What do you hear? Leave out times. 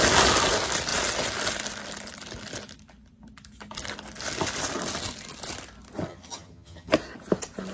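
Tissue paper rustling and a clear plastic bag crinkling as a slide sandal is unwrapped from its shoebox.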